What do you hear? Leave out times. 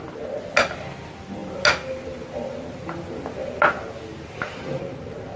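A few light, irregular clicks and taps from a clear plastic jug being handled and tipped over a metal cake pan as thick marshmallow mixture is poured in.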